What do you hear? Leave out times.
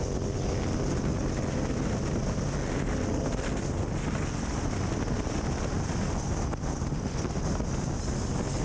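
Cruiser motorcycle engine running steadily at road speed, buried under heavy wind noise on the microphone.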